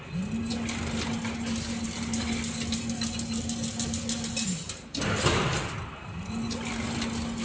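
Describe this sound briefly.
Automatic double-wire chain link fence weaving machine running.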